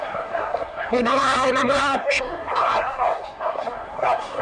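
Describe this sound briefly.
A large pack of dogs barking, yipping and whining at once.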